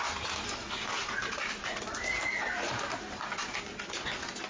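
Close-up eating sounds: quick wet lip smacks and chewing of a soft steamed bun, with many small clicks throughout. A brief high-pitched squeak sounds about two seconds in.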